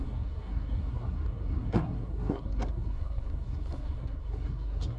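Car driving: a steady low rumble of engine and road noise, with a few light clicks and knocks about two seconds in and again near four and five seconds.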